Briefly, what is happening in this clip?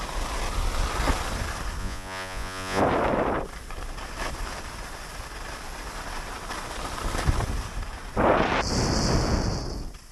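Wind rushing over the camera microphone during a downhill ski run, mixed with skis hissing and scraping over packed, groomed snow.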